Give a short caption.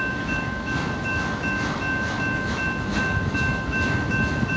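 Freight train of autorack cars rolling steadily through a grade crossing: continuous rumble and clatter of wheels on rail. Steady high ringing tones from the crossing signals' warning bell run over it.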